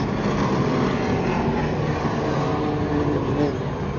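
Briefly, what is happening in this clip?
Pack of Outlaw Super Late Model race cars' V8 engines running hard as the field races by on the oval, the engine notes rising and falling as the cars pass.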